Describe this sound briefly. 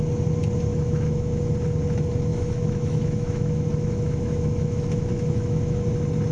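Claas Lexion combine harvester running, heard from inside the cab.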